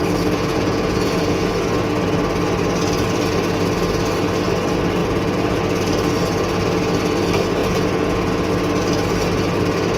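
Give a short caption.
Home-movie film projector running: a steady, rapid mechanical clatter of the film transport with a constant hum, unchanging throughout.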